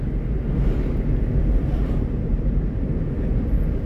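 Steady low rumble of a moving vehicle's engine and road noise, heard from inside the cabin while driving.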